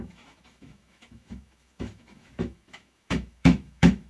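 Knocks on a melamine-faced chipboard bed-frame panel as it is tapped down into place on its pegs: a few light taps, then four hard knocks about 0.4 s apart in the last second and a half.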